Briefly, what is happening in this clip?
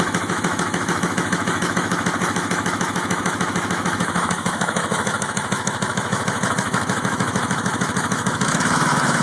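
MTD edger's 3.5 hp Briggs & Stratton single-cylinder four-stroke engine running steadily, warming up after a cold start and running well again now that a stuck exhaust valve has been freed.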